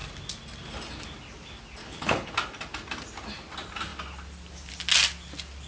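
Scattered light knocks, clicks and a brief scrape from handling a wire cat cage while fitting a plastic water dispenser, the sharpest knock about two seconds in, over a low steady hum.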